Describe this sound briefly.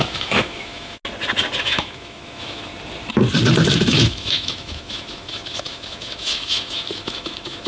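A silicone spatula scraping and folding sticky dough in a bowl.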